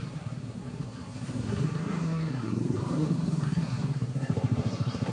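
Motor scooter engine running close by, its fast firing pulses growing louder about two seconds in as it is revved. Faint voices come through briefly.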